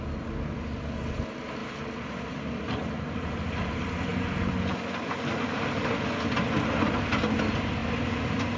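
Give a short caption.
Diesel engines of a bulldozer, wheel loader and dump trucks running at a fill site.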